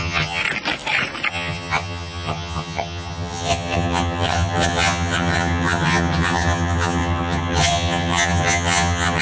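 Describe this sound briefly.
Giant panda chewing a carrot: rapid, crisp crunches all through.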